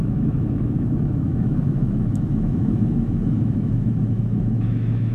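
Pipistrel Velis Electro electric two-seat trainer on its runway roll: a steady low rumble of the spinning propeller and tyres on the runway, with a low steady drone that grows stronger about three and a half seconds in.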